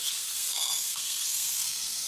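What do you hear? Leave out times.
Chopped garlic sizzling steadily as it fries in hot oil, with a spatula clicking and scraping against the pan every so often as it is stirred. The garlic is turning golden and fragrant.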